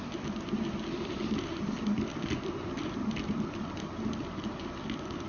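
Magnetic fidget spinners set spinning by a flick, their bearings whirring faintly under irregular light clicks and ticks as the magnets jostle them into jerky, chaotic motion.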